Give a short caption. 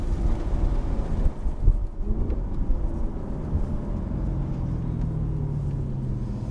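Chevrolet Camaro ZL1's supercharged 6.2-litre V8 running with heavy road and rumble noise as heard from inside the car.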